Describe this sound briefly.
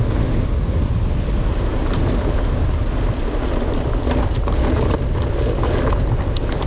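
Mountain bike descending fast: steady wind rumble on the helmet or bike camera's microphone mixed with tyres running over the trail, with scattered clicks and rattles from the bike over bumps.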